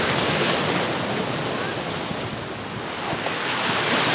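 Steady rushing noise of sea surf washing onto a rocky shore, mixed with wind on the microphone; it eases a little midway and swells again near the end.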